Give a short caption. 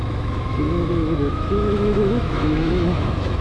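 Motorcycle engine running as the bike pulls away from a stop and accelerates slowly along a rough dirt road, over a steady low rumble of wind and road noise.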